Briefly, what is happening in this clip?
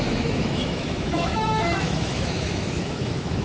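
Road traffic passing: vehicle engines and tyre noise.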